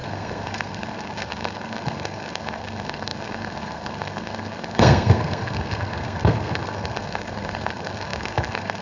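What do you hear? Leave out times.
Aerial firework shells bursting high overhead.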